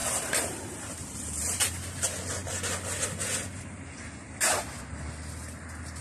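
A low steady engine hum under a hiss, with a few sharp knocks, the loudest about four and a half seconds in.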